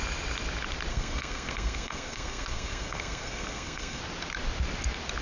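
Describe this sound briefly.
Light rain pattering: scattered, irregular faint ticks of raindrops, with a low rumble underneath.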